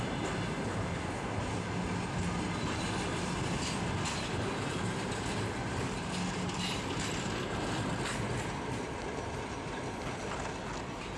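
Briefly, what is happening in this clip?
Passenger coaches of a departing train rolling past, steel wheels clicking over the rail joints.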